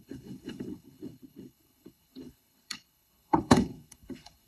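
Light clicking and ticking of a flathead screwdriver and small carburetor jets being handled in a Motorcraft 2150 two-barrel carburetor, with a sharper double knock just before three and a half seconds in.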